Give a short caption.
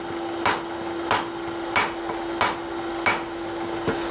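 Hand hammer striking red-hot wrought iron on an anvil.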